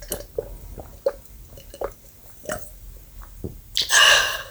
Sound effects > Human sounds and actions
Drinking potion
Drinking some water good to use for an RPG game perhaps. Made by R&B Sound Bites if you ever feel like crediting me ever for any of my sounds you use. Good to use for Indie game making or movie making. This will help me know what you like and what to work on. Get Creative!
refreshed, water